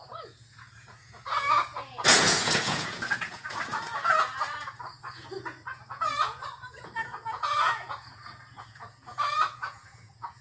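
Chickens clucking and calling in short, repeated bursts. About two seconds in comes a loud rustling rush lasting about a second.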